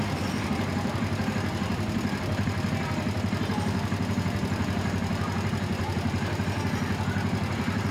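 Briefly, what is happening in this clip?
Small gasoline engines of Autopia ride cars running close by with a loud, steady, rough drone. The sound swells slightly a couple of times as the cars creep forward in the queue.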